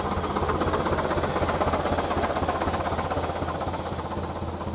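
Ragasa 4x4 truck's diesel engine idling, a steady low rumble with a fast, even clatter.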